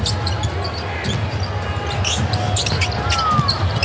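Live basketball game sound on a hardwood court: a ball being dribbled, with scattered short knocks over a steady arena crowd murmur. A brief sneaker squeak comes about three seconds in.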